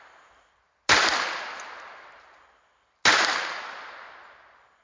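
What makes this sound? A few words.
pistol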